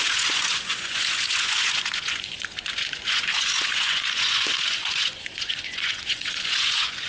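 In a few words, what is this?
aluminium foil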